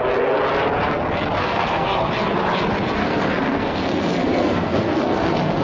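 Loud, steady jet roar of a single-engine F-16 Fighting Falcon fighter in flight.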